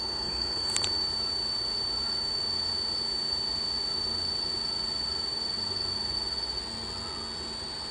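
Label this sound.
hard drive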